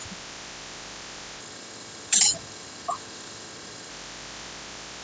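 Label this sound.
computer keyboard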